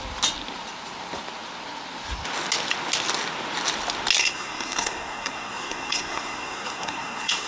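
Irregular sharp crackles and snaps of dry grass and weeds being pulled up and torn by hand. They start a couple of seconds in, and the loudest comes a little past four seconds in.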